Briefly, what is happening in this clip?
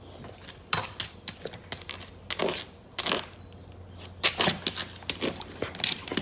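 A Samoyed snuffling and mouthing at the floor by a door.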